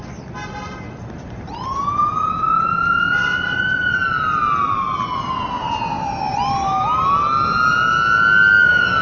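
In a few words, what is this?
siren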